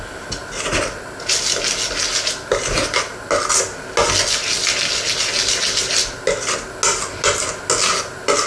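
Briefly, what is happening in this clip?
A metal spoon stirs batter in a stainless steel mixing bowl. A rasping scrape is broken by frequent clinks of the spoon against the bowl's side.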